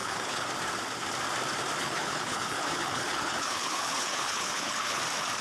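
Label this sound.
rain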